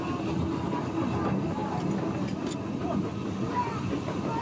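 Steam locomotive No. 2 running along the line, heard from just behind the engine: a steady mechanical din of the engine and its wheels on the rails, with steam hissing.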